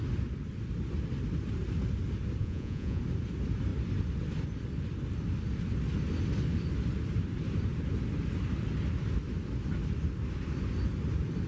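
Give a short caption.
Empty freight wagons rolling past.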